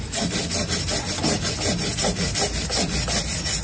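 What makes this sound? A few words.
wire brush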